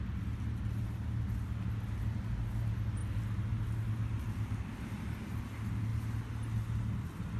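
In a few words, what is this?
small motor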